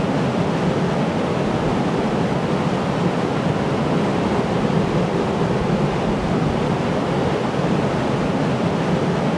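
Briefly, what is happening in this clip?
Waterfall: water falling and splashing in a steady, even rush that does not change.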